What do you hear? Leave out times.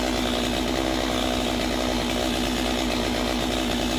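Small engine running steadily at one even pitch, without revving or cutting.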